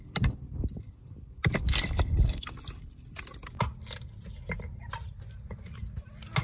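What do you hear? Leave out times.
Hatchet chopping dry firewood logs into pieces: sharp, irregular blows of the steel head into wood, with cracking and splintering between them.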